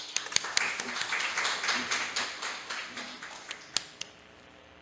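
A small group of people clapping, with the separate claps audible, dying away about four and a half seconds in.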